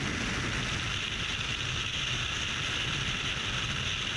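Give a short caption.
Freefall wind rushing over a helmet camera's microphone: a steady, loud rush of wind noise.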